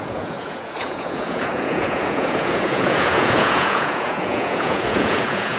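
Black Sea surf washing onto the shore: a wave's wash swells about a second in, peaks in the middle and eases off again.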